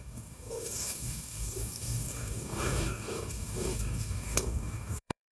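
A cat meows once, briefly, followed by soft rustling in the grass while the cat is stroked.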